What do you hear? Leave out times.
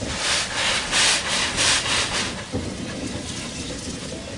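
1910 SLM steam rotary snowplough (Leslie patent) letting off steam: surges of steam hissing.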